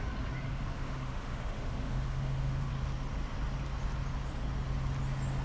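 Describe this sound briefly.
City road traffic heard from a park: a steady rumble of passing vehicles.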